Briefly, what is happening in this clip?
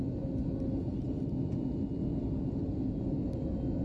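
Steady airliner cabin noise: the even rumble of jet engines and rushing air heard from inside the passenger cabin, with a faint low hum that fades and returns.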